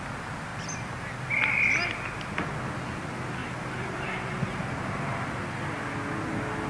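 Sideline sound of a football match on worn VHS-dubbed camcorder tape: steady tape hiss and hum, a short shrill sound about a second in, and faint distant calls from the field later on.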